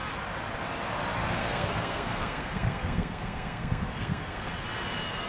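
Road traffic noise from passing vehicles: a steady rumble and hiss that swells a little around the middle.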